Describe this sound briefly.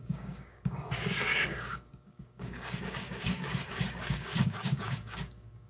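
Metal utensil stirring thick, lumpy batter in a plastic bowl: irregular scraping and rubbing.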